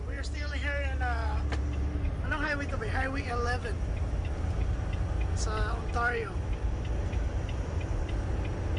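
Steady low rumble inside a Volvo semi-truck's cab at highway speed: the diesel engine and road noise, with a few short stretches of talking over it.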